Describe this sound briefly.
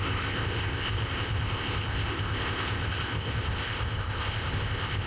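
Motorcycle engine running at a steady cruise on the open road, under heavy wind noise on the microphone.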